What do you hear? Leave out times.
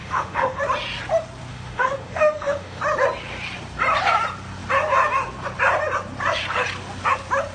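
A pack of dogs barking and yelping fast and overlapping, many voices at once, as they fight otters in shallow water.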